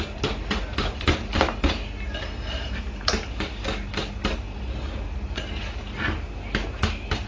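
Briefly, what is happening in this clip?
Wire balloon whisk beating cake batter in a ceramic bowl.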